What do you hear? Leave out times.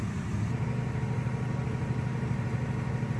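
John Deere 8345R tractor's diesel engine running steadily, heard from inside the cab as a low drone, while the grain cart's auger unloads corn into a semi trailer.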